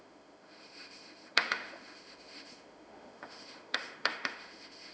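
Chalk writing on a chalkboard: faint scratching strokes with a few sharp taps of the chalk on the board, one about a second in and three close together around three and a half seconds in.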